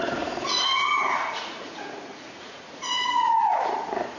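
Three-week-old kittens meowing: two short mews, one about a second in and a louder one about three seconds in that slides down in pitch as it fades.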